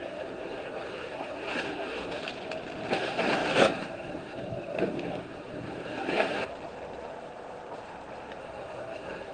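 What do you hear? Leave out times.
A hen clucking.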